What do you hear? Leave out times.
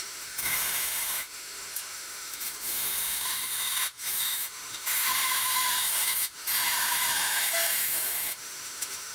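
Parting tool cutting a tenon into a honey locust burl bowl blank spinning on a wood lathe: a high, scraping hiss of the cut that starts and stops and breaks off abruptly several times, over a faint steady hum of the lathe.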